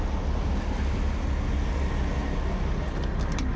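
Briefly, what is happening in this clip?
Steady low rumble of a heavy wrecker's diesel engine running at the roadside, mixed with road traffic.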